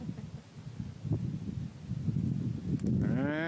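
An American bison lowing: one moo-like call about a second long near the end, rising then falling in pitch. Before it, a low rustling haze.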